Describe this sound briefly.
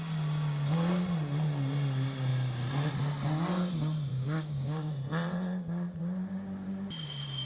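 Historic rally cars passing one after another, their engines revving hard with the pitch rising and falling through gear changes.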